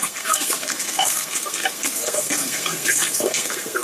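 Close-up chewing of a piece of simmered lotus root: a run of many small crisp clicks and wet mouth noises.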